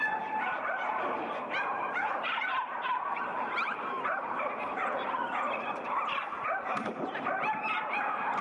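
Many dogs barking and yipping at once in a continuous, overlapping din, with no let-up.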